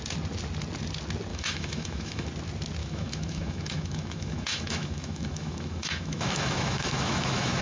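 Wood fire embers crackling, with a few sharp, separate pops over a low steady noise. About six seconds in, a louder steady hiss sets in, full of smaller, quicker crackles.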